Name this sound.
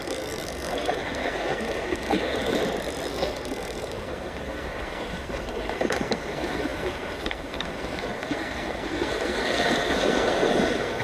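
sea waves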